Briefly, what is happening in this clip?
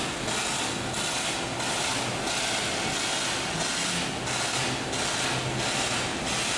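Robotic MIG welding arc running on an alloy frame.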